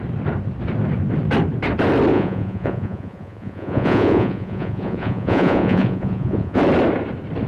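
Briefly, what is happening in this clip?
Close-quarters battle: rifle fire and explosions going off in a dense, near-continuous run.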